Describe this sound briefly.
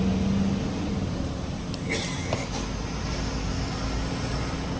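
A large knife scraping across a whole tilapia on a wooden chopping block, in two short strokes.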